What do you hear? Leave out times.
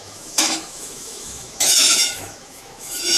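Metal tongs clanking against a kadai as it is gripped and lifted, with a ringing metal clank.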